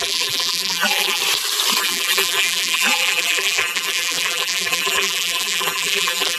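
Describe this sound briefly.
Chicken thighs sizzling in hot oil in an Instant Pot's stainless steel inner pot as they brown, a steady crackling hiss broken by a few sharp clicks.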